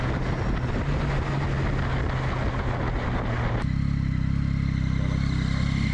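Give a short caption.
Yamaha XSR900's three-cylinder engine running while riding, under heavy wind rush.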